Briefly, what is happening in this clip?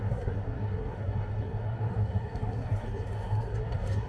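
Cooking sounds at a stainless steel pot: sake poured from a bottle over the ingredients, and chopsticks clicking and scraping against the pot as everything is mixed.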